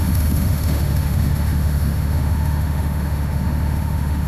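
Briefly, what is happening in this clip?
A motor vehicle engine idling.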